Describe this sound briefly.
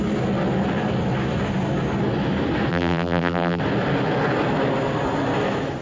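Airbus A380-841 jet noise from its four Rolls-Royce Trent 970 turbofans as the airliner rolls out along the runway after touchdown.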